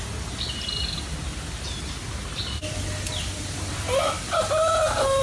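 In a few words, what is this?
rooster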